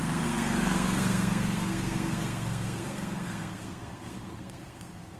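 A motor vehicle's engine running as it passes by: loudest about a second in, then fading away over the last couple of seconds.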